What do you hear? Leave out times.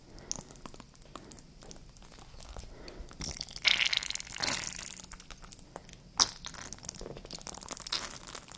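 Ice cubes crackling and popping in a silicone ice cube tray as it is bent and twisted, with fingernails tapping and scratching over the frozen cells. The crackling is irregular, with a few sharp cracks standing out.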